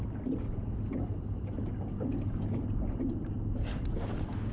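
Small waves lapping and slapping against the hull of a small boat, soft knocks about once a second, over a steady low rumble. Near the end a louder rushing, rustling noise comes in.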